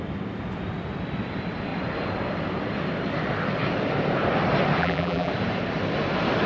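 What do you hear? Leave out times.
Airbus A330 airliner's jet engines on low final approach.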